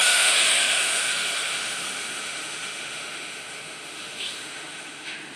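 Water hitting hot oil and fried vegetables in an aluminium pressure cooker: a loud hiss and sizzle, strongest at the start and dying away steadily.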